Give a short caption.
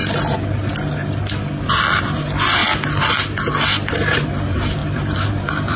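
Freezer frost being bitten and chewed.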